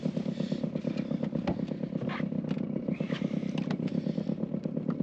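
Small boat motor idling steadily, with a single sharp knock about one and a half seconds in.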